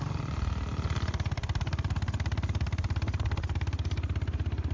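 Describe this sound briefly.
Motorcycle engine running steadily as the bike is ridden along a rough dirt road.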